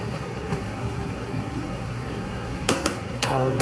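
Screwdriver tightening the motherboard screws in a metal server chassis: a low steady hum for about three seconds, then a quick cluster of four or five sharp metallic clicks near the end, with a brief voice sound among them.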